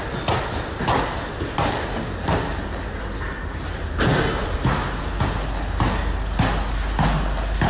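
Workout impacts on a padded gym mat, such as heavy battle ropes slapping down or feet landing, giving a regular run of thumps a little under two a second, with a short break about halfway through.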